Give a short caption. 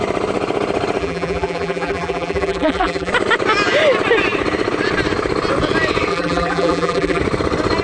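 A fishing boat's engine running steadily at a constant pace.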